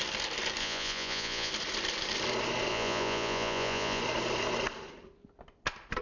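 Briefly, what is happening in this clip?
Food processor grinding pecans and almonds into a crust, the nuts rattling against the blade and bowl while dates are dropped in through the feed tube.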